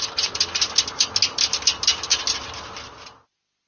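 Light metallic clicking and rattling from aluminium greenhouse staging parts being fitted and bolted together by hand, a quick uneven run of about six clicks a second that stops about three seconds in.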